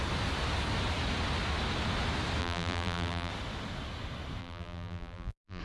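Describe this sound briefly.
Shinkansen bullet trains passing through the station at high speed.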